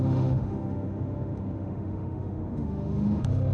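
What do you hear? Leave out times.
BMW M5 F90's twin-turbo V8 breathing through catless downpipes and an FI exhaust, accelerating with the engine note rising in pitch.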